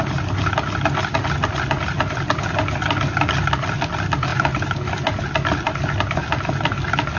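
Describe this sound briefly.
Wire balloon whisk beating flour and water into a fritter batter in a bowl.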